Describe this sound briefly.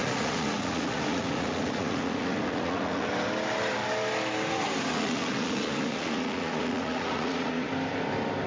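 Several V8 dirt-track stock cars racing together in a pack, their engines overlapping and rising and falling in pitch as they rev and lift off.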